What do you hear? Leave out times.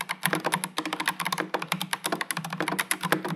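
Continuous typing on an NCR80 mechanical keyboard with stock, unlubed Strawberry Jelly tactile switches, a carbon fiber plate, case foam and PBT Cherry-profile keycaps: a dense stream of keystroke clacks with a few short pauses.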